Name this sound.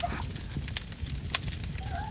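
wolf cub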